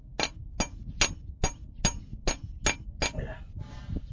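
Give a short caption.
Steel hammer striking a rounded-off bolt on a Caterpillar 320C excavator travel motor's flange to knock it loose.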